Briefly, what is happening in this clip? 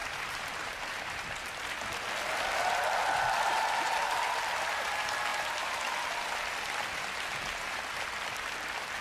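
Audience applauding the soprano soloist.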